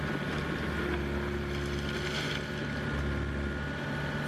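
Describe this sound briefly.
Doosan DX55 mini excavator's diesel engine running steadily as it digs.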